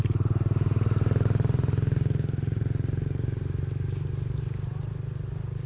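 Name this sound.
engine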